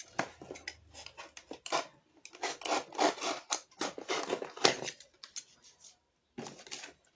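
Snap-off utility knife slicing through the cardboard of a detergent box: irregular bursts of scratchy cutting strokes with a few sharp clicks, and a short pause about two-thirds through.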